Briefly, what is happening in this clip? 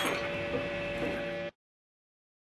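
Steady electrical hum made of several fixed tones.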